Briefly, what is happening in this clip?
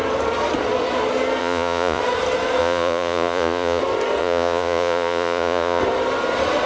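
Engines of single-seater racing cars running on the circuit, heard across the track. Several engine notes overlap and slowly rise and fall in pitch as the cars lap.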